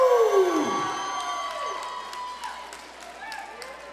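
Crowd cheering and whooping: a long "woo" falling in pitch over the first second, then shorter whoops and scattered claps, fading toward the end.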